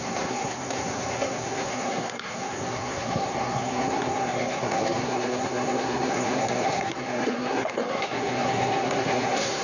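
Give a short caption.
Plastic extrusion blow-moulding machinery running, a steady mechanical drone with a constant whine and light rattling.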